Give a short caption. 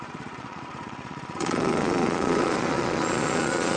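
Woodland Mills 122 portable bandsaw mill with its Kohler engine: the engine runs at low speed.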